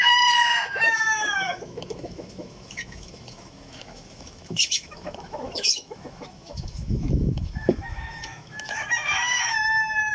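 A rooster crowing twice: a long crow right at the start and another near the end, each dropping in pitch as it trails off. A short low rumble comes between them.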